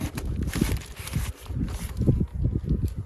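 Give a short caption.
Wind buffeting the microphone in an uneven low rumble, with scattered knocks and rustles as wooden hive parts and a screened frame are handled and set in place on the hive.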